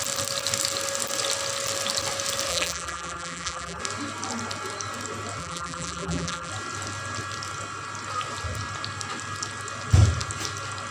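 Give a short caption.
Beef seekh kebabs frying in ghee on a flat tawa over low heat.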